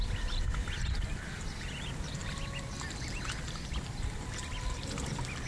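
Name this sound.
duckling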